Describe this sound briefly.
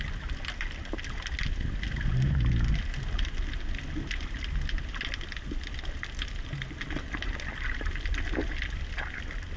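Underwater ambience picked up by a submerged camera: a steady, muffled low rumble of moving water with a few low swells and many scattered sharp clicks and crackles.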